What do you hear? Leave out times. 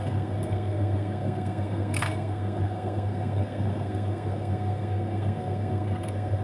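Steady low mechanical hum.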